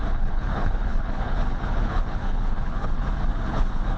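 Steady road and engine noise inside a truck's cab at highway speed: a low rumble with tyre and wind hiss over it.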